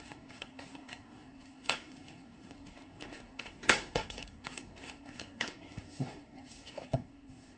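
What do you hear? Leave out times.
A tarot deck being shuffled by hand: a run of soft quick card clicks broken by a few sharper snaps.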